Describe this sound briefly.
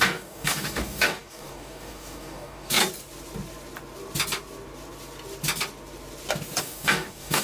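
Rilecart R500 wire calendar-binding machine running, a steady hum under irregular clusters of sharp mechanical clacks and knocks as it binds calendars with wire from its spool.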